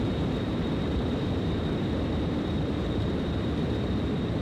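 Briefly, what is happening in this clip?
Large wind tunnel blowing at high speed, about 150 km/h, onto a louvered facade mock-up.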